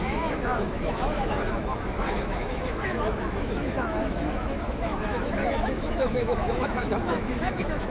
the People's Park, Shanghai - Blind message
in the Square of the Park gathered a lot of people, Blind message Share, Binaural recording, Zoom H6+ Soundman OKM II